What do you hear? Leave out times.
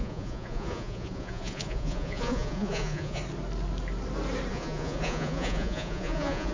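Flies buzzing over a low steady hum, slowly growing louder, with a few faint clicks.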